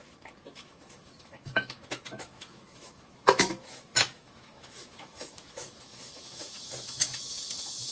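Scattered soft clicks and knocks of tableware handling, with louder knocks about three and a half seconds in as a stainless steel basin is set down upside down over a plate. A steady high hiss comes in near the end.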